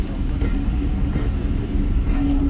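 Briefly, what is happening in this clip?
Carriages of the steam-hauled Jacobite train rolling past on departure.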